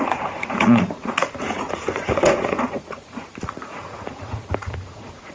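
A person biting into and crunching a Chili Klaus Trinidad Scorpion chilli chip: irregular crisp crunches and chewing, the loudest crunch about two and a half seconds in.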